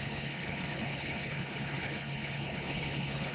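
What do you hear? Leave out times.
LML Duramax 6.6-litre turbo-diesel V8 idling steadily after a cold start, through a 5-inch straight pipe that exits at an 8-inch axle-dump tip, with a deep, even exhaust drone.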